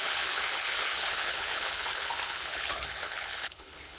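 Ground garlic paste sizzling as it hits hot oil in a stainless steel kadai, a steady hiss that drops off suddenly near the end.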